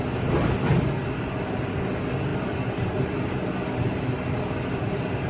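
Steady rumbling background noise of a gym, with a brief louder swell about half a second in.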